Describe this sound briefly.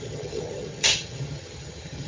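Plastic clips of a Samsung Galaxy Note 2's plastic insert (rear frame) snapping into place as fingers press along its edge.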